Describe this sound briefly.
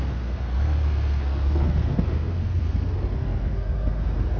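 Open-top 4x4 jeep driving over rough ground.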